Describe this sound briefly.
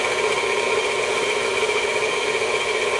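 KitchenAid stand mixer running steadily with a constant hum, its flat paddle beating egg into thick choux pastry dough in a stainless steel bowl, with a few faint ticks.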